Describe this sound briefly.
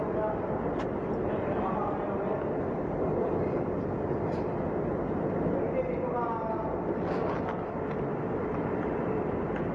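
Loud, steady machinery drone in a ship's pump room.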